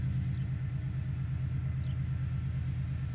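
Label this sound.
diesel locomotive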